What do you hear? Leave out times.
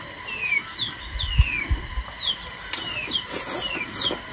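Small birds calling.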